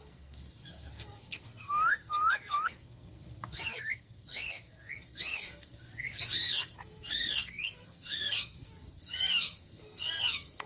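Indian ringneck parakeets calling: three short rising chirps about two seconds in, then a steady series of about nine shrill squawks, a little under a second apart.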